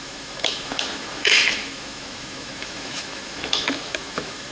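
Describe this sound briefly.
Scattered sharp clicks and light metallic clacks of spring hose clamps and hose-clamp pliers as rubber coolant hoses are refitted to the EGR cooler, over a faint steady hum.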